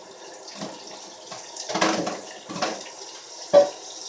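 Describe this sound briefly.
Kitchen tap running water into a sink.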